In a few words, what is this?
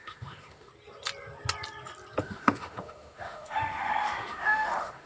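rooster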